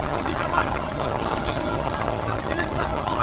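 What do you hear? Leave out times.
Scattered shouts and calls of players and coaches across an outdoor football pitch, over a steady background noise.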